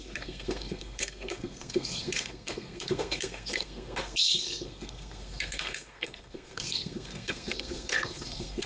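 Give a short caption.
Irregular metal clicks and taps of a wrench on steel bolts, tightening the new pump housing onto a Hitachi automatic water pump a little at a time, with short pauses between bursts of clicks.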